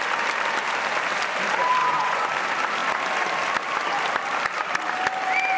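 Large audience applauding steadily, with a few voices calling out among the clapping.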